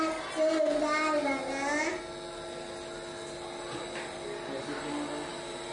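A young girl singing a few drawn-out, gliding notes through a headset microphone for about two seconds, then the voice stops and only a steady electrical hum from the microphone system is left.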